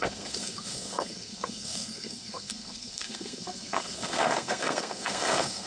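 Three sharp knocks in quick succession, a fourth about a second later, then a run of irregular rustling and scraping.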